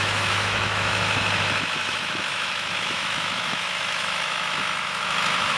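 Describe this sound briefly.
Farm tractor engine running steadily while plowing. Its low drone changes pitch a few times.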